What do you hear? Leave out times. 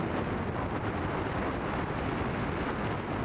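Loud, steady rush of wind over the microphone in flight, swelling in gusts a few times.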